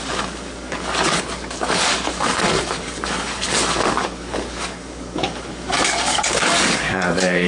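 Gear being rummaged through and pulled out of the main compartment of a rubberized canvas backpack: rustling, scraping and scattered knocks, the loudest a sharp knock about two and a half seconds in.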